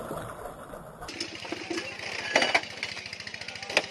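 A small engine running with a fast, even beat. Two short splashes, about two and a half and four seconds in, come from a hooked fish thrashing at the water's surface beside the float.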